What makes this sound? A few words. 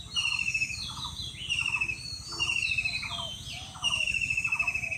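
animal calls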